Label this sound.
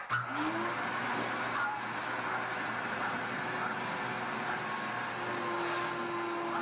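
shop vacuum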